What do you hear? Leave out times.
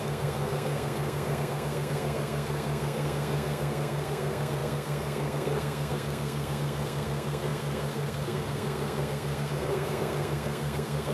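Lazair ultralight aircraft's twin engines and propellers in cruise, a steady drone.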